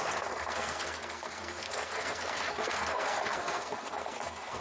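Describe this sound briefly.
A mass of live crabs crawling over one another in a plastic bucket, their shells and legs scraping and clicking against each other and the plastic in a dense, continuous crackle.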